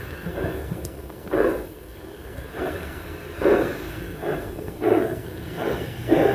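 LGB G-scale Union Pacific Mikado model steam locomotive's sound unit chuffing as the engine runs. The soft exhaust puffs come about once a second and quicken in the second half.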